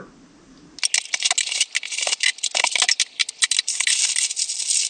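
Plastic packaging crackling and rustling as it is handled, a dense run of sharp, irregular crinkles starting about a second in.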